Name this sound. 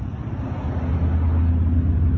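freight train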